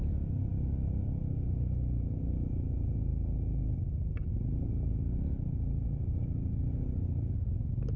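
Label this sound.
motorcycle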